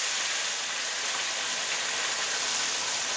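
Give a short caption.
Marinated hamour fish pieces going into hot ghee in a wok.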